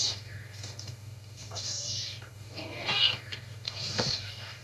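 A kitten meowing, four short high-pitched mews a second or so apart, the third the loudest.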